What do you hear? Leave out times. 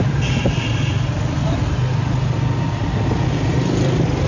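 Steady drone of a motorcycle engine running at a constant riding speed, heard from close by on the moving bike, with street traffic around.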